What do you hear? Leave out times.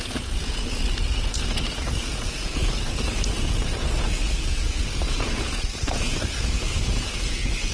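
Santa Cruz Bronson C mountain bike ridden along dirt singletrack: tyres rumbling and crunching over the trail with frequent knocks and rattles from the bike.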